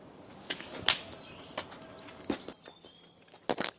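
A climber's shoes and hands scuffing and tapping against granite while moving up and topping out a boulder: a handful of short, sharp scrapes and knocks, the loudest two close together near the end. Faint birdsong sits behind.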